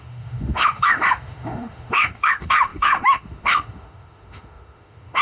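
Teacup poodle barking in high-pitched yaps, in quick runs of three to five barks, with a pause and then a single last bark near the end. This is the habit of barking at everyone and everything that she is being trained out of.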